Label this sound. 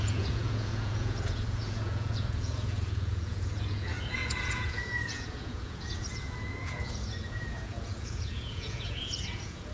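rooster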